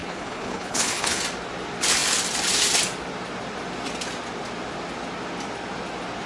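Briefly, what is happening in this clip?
Metal tongs working bacon-wrapped jalapeños loose from a foil-lined baking sheet, with the poppers stuck to the foil.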